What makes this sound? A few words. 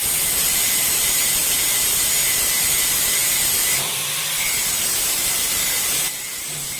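angle grinder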